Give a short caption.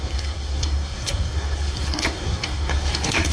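A screwdriver clicking and scraping against metal inside the front wheel hub as a wheel bearing is fished out.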